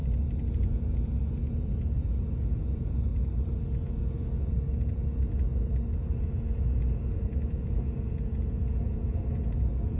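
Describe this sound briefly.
Moving bus heard from inside the cabin: a steady low rumble of engine and road noise.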